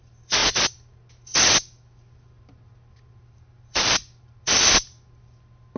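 Rubber bulb hand air blower squeezed four times, short puffs of air in two pairs about a second apart, blowing dust off a night-vision ocular lens before it is installed. A light tap near the end.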